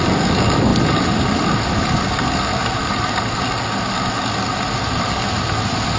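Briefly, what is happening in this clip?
Steady city traffic and road rumble picked up by a handlebar-mounted action camera while cycling on wet streets.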